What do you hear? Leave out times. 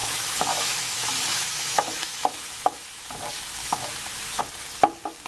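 Diced pork frying in oil in a nonstick pan: a steady sizzle.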